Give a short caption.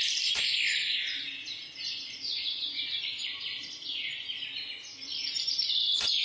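Chorus of many small birds chirping and trilling without a break, swelling and fading.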